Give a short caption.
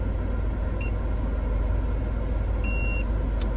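Proton X70 climate control panel giving button-press beeps: two short beeps.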